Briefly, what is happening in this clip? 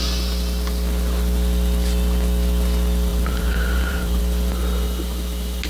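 Steady mains hum from the small amplifier speaker wired to the two-transistor AM radio kit: a low drone with a series of overtones and no station audible.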